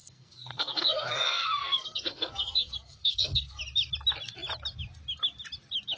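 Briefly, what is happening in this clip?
Chickens clucking and young chicks peeping while they feed: a steady run of short, high peeps over scattered lower clucks.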